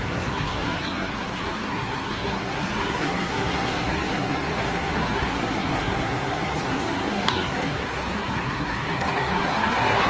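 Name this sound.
bus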